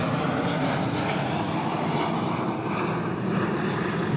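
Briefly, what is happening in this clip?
Boeing 737-400's twin CFM56 turbofans on landing approach.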